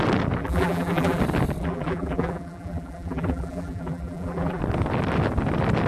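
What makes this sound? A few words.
wind noise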